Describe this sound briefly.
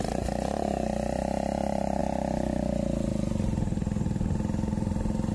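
Motorcycle engine running as it is ridden slowly at low speed, a steady engine note with its firing pulses close to the microphone.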